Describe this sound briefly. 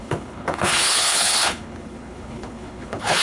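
Power drill backing out the seven screws from a PlayStation 3's top casing.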